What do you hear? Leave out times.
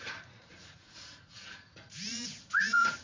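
Caged budgerigars chattering.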